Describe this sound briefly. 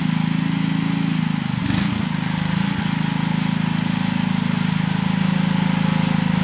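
Sears ST16 garden tractor's engine running steadily.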